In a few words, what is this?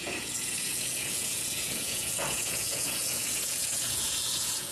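water tap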